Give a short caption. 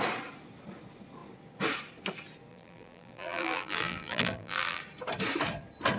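Irregular thumps and scraping as a mass of biscuit dough is packed down into a biscuit-cutting machine's hopper and pushed out under its roller, about a dozen separate knocks and scuffs.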